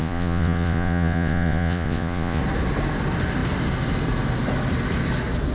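Large circular saw cutting through a forged nickel-alloy bar under coolant spray: a steady, loud heavy machine drone with scattered sharp ticks.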